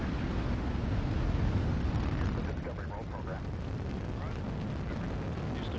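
Space Shuttle launch roar from the rocket engines at liftoff: a loud, steady, deep rumble that eases slightly after about two and a half seconds.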